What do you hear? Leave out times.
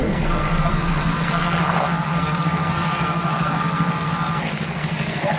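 Waterfront ambience: water lapping and trickling, under a steady low drone of boat engines and a steady high whine.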